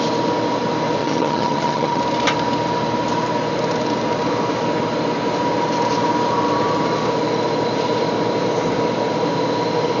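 A steady mechanical hum of room noise, like an air conditioner, with a thin steady high whine over it.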